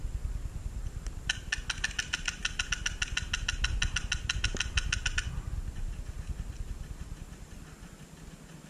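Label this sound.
airsoft gun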